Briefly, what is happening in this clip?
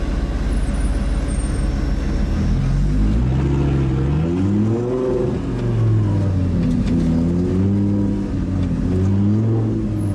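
Lamborghini Gallardo LP570-4 Super Trofeo race car's V10 engine, heard from inside the cabin, running at low revs in slow traffic with the revs rising and falling repeatedly.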